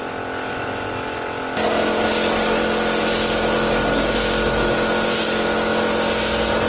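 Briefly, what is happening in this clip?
Paint spray gun hissing as it sprays paint onto a motorcycle fuel tank, with a steady hum underneath.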